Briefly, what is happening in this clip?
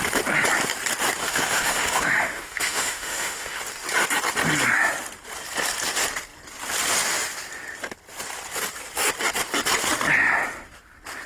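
Dry banana leaves and leaf sheaths rustling and crackling with many short sharp snaps as a freshly cut green banana bunch is handled among them.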